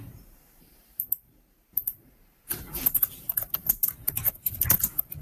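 Typing on a computer keyboard: two single key clicks about one and a half seconds in, then rapid, continuous typing from about two and a half seconds in.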